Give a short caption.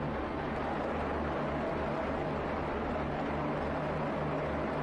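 Loud, steady rush of wind and wheel-on-rail noise heard from aboard the Gatiman Express running through at speed, with wind buffeting the microphone, while it passes another train on the adjacent track.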